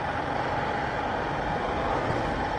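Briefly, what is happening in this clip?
Honda CG Titan motorcycle's single-cylinder engine running steadily while riding at low speed, heard through a helmet-mounted camera along with wind rumble.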